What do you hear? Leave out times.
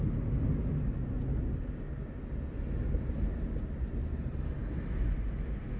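Steady low rumble of road and engine noise heard from inside a moving car with the windows up.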